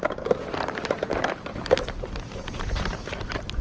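A plastic soft-plastic lure packet crinkling as it is handled, in a run of small irregular crackles and clicks, with wind rumbling on the microphone in the second half.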